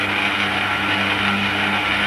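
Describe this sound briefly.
Automaton mechanism running: a steady mechanical whirr of gears and cams over a low, even hum.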